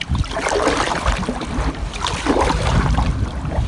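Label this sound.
canoe paddle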